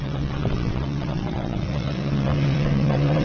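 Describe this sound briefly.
An engine running steadily.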